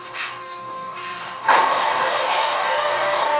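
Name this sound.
band saw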